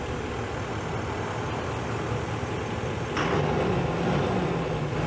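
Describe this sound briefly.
Knocks and clicks as the driver gets into the cab, a short chime.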